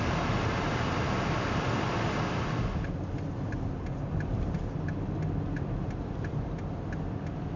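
Car cabin noise while driving slowly on a snow-covered highway: a steady engine and road rumble, with a broad rushing hiss that drops away suddenly about three seconds in. After that, a light regular ticking at about one and a half ticks a second comes through, the car's hazard-light flasher.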